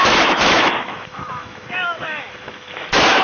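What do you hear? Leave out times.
Heavy close-range gunfire, including an AK-47 rifle, so loud that it overloads the recording.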